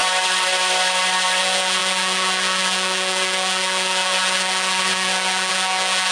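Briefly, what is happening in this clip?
T-Motor U13 100kV brushless motor spinning a 29-inch three-blade carbon-fibre propeller at full throttle: a loud, steady drone with a constant pitch and a rushing hiss of air.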